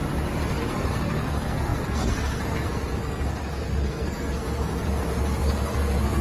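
Volkswagen Constellation 24.250 truck's diesel engine running at low speed, a steady low rumble. A faint steady whine joins it about two seconds in.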